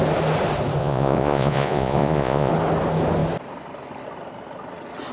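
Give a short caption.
Motorboat under way: the engine's steady hum under a loud rush of wind and water.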